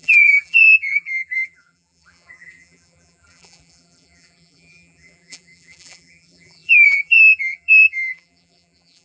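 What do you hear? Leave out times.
Female white-rumped shama in breeding condition calling for a male.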